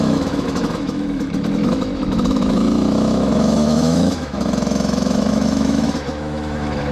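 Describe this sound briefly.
Beta RR 50 enduro motorcycle's 50 cc two-stroke engine running while riding, its pitch rising and falling with the throttle.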